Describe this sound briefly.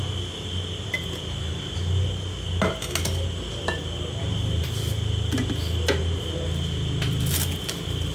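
A few sharp clinks and knocks of a glass mixing bowl and whisk.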